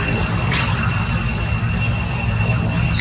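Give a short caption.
Steady, high-pitched insect drone that runs on without a break, over a low background rumble. A few short high chirps and brief rustles break in now and then.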